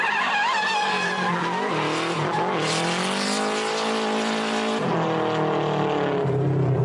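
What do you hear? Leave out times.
Nissan S13 Silvia drift car's four-cylinder engine revving up and falling off again and again as the car slides sideways.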